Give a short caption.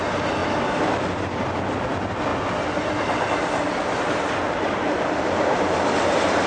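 Double-stack intermodal container train's well cars rolling past, a steady rumble of steel wheels on the rails.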